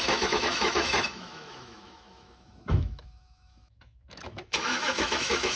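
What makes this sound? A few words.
engine starter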